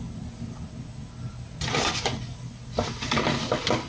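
Scooping flour from a paper flour bag with a measuring cup: quiet, short rustles and clicks of the paper bag and cup, a cluster about two seconds in and several more near the end, over a low steady hum.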